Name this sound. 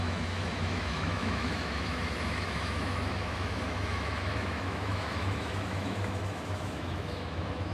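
tram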